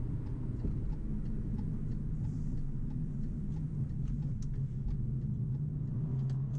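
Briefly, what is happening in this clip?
Car driving, heard from inside the cabin: steady engine and road noise.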